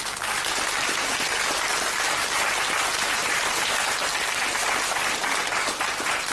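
Studio audience applauding: dense, steady clapping that dies away near the end.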